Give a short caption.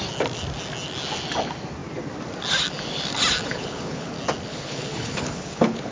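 Yamaha outboard motor running steadily with water washing against the hull.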